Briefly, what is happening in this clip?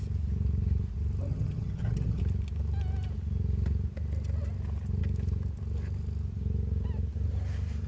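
Nursing mother cat purring steadily, a low rumble that swells and fades in a regular cycle.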